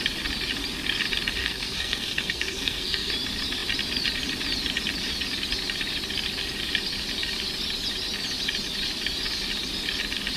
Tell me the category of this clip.
Soundscapes > Nature